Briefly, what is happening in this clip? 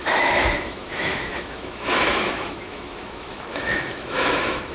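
A woman breathing hard and audibly through a workout set of dumbbell tricep kickbacks.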